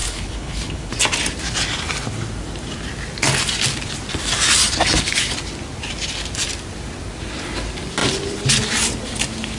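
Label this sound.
tissue paper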